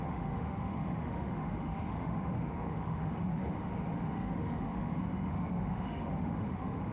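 Keio Line electric train running at speed through a tunnel, heard from just behind the driver's cab: steady running noise of wheels on rails.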